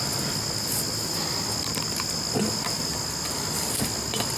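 Steady insect chorus, a continuous high buzzing at two pitches, with a few faint knocks about halfway through and near the end.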